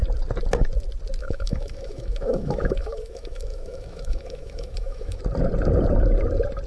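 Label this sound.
underwater water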